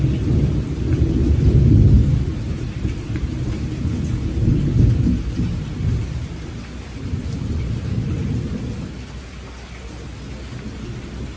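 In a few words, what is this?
thunder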